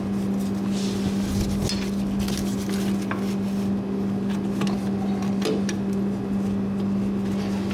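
A few sharp metallic clicks and clinks as the transmission suction screen and its plug are threaded back into the tractor's transmission housing by hand, with a small cluster near the end, over a steady low hum.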